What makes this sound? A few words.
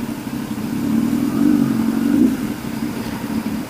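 motorcycle engine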